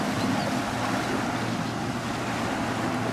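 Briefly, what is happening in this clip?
Outboard-powered patrol boats running at speed through choppy water: a steady engine drone under splashing spray and wind on the microphone, with a few sudden thumps.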